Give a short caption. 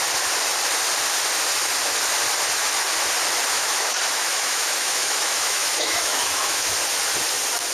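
Steady rushing noise of wind and water passing a ship under way, with a few short clicks now and then.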